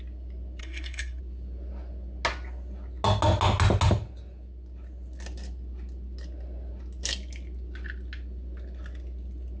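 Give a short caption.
Eggs cracked against the rim of a stainless steel mixing bowl.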